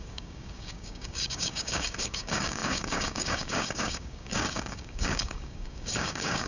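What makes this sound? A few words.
scraping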